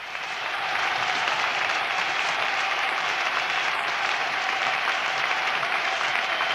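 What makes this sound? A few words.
audience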